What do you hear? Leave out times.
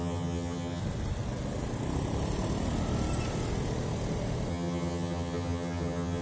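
Motorcycle engine running and road and wind noise while riding in traffic, heard from the rider's seat.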